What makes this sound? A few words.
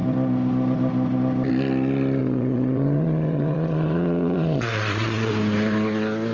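car engine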